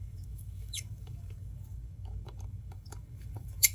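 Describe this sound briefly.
Light scattered clicks and ticks of a small screwdriver and screws being worked at a MacBook Air's cooling fan, over a low steady hum.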